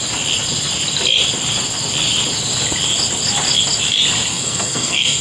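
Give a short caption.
Crickets chirring in a steady, high-pitched drone.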